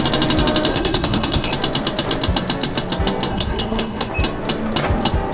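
Prize wheel spinning, its pegs flicking past the flapper in a fast run of clicks that slows steadily as the wheel winds down, with the last few ticks coming about a second apart before it stops.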